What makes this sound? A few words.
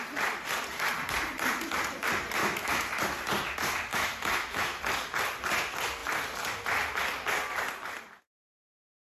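applause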